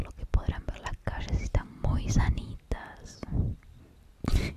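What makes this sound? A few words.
whispering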